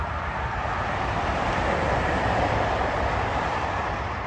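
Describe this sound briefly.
Highway traffic with diesel semi trucks passing close by.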